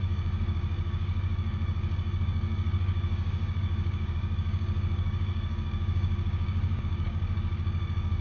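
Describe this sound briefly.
A 5.9-litre Cummins turbo-diesel in a Dodge Ram 3500 idling steadily, with an even low hum that does not change.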